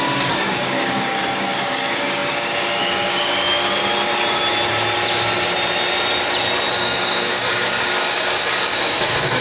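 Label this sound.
turboprop engine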